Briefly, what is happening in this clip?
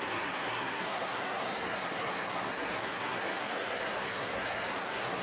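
Muddy flash-flood torrent rushing over a stony riverbed, a loud, steady rush of water.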